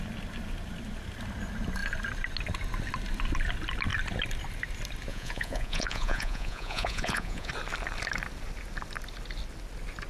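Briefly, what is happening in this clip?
Small waves lapping and sloshing around a waterproof action camera at the sea's surface, with sharp clicks and taps on its housing.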